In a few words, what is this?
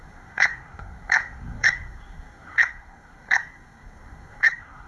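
junglefowl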